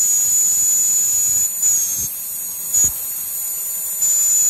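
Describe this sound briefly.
High-speed dental handpiece with a round bur running with a steady high-pitched whine while drilling an amalgam filling out of a molar.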